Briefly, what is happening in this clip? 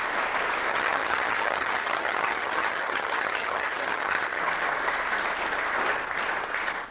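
Congregation applauding.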